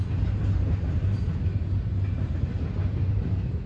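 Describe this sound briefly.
Double-stack intermodal container train rolling past: a steady rumble of steel wheels on the rails, with the repeated clickety-clack of wheels passing over rail joints.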